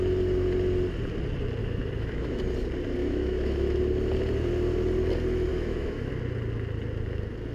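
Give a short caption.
Honda scooter's small engine running under way over a steady low rumble.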